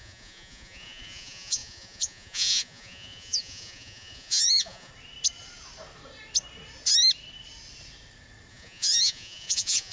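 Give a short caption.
Male olive-backed sunbird (sogon) calling: sharp, high 'cuit' chirps, singly and in quick bursts.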